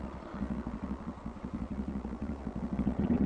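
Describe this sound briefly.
Kawasaki Vulcan VN900 V-twin engine with the throttle eased off through a tight hairpin, running quieter with its slow firing pulses audible.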